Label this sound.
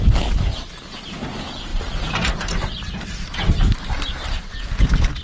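tarp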